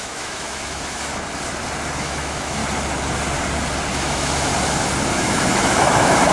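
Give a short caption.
Land Rover 4x4 engines running as the vehicles work through an off-road river crossing.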